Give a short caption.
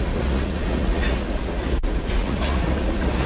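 Freight train of covered hopper cars rolling past, its wheels on the rails making a loud, steady rumble.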